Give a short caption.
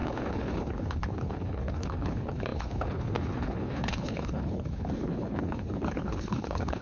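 Long speed-skate blades scraping and gliding over clear lake ice in repeated strokes, over a steady low rumble like wind on the microphone.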